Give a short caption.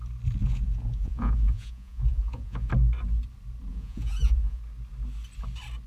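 Irregular knocks and heavy thumps on a fishing boat's deck as a person gets up and moves about on it, over a steady low hum.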